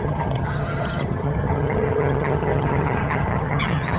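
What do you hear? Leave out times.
Waterbirds calling on a lake.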